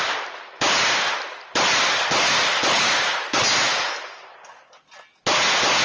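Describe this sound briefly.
Shot timer start beep.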